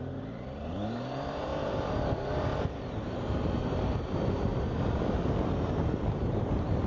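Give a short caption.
Motorcycle engine pulling away and accelerating.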